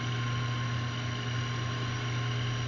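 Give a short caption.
Metal lathe running with its spindle turning steadily while a bronze sleeve is bored and turned, giving a steady motor hum and cutting noise.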